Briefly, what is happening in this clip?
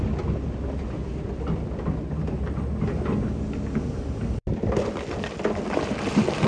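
Heavy diesel earthmoving machinery running with a steady low rumble, while loose stone clatters and crackles.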